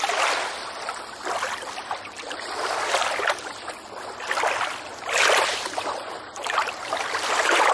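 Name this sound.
waves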